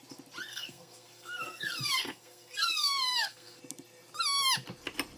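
A pet animal crying out about four times, each call sliding down in pitch, the longest in the middle.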